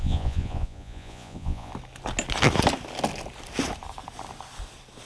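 Handling noise inside a plastic kayak: irregular knocks and rustles of gear and clothing against the hull and cockpit, close to a chest-mounted microphone.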